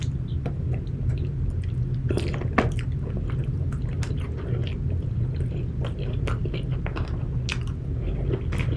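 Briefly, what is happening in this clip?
A person biting and chewing fried chicken wings close to the microphone: scattered faint crunches and wet mouth clicks, over a steady low hum.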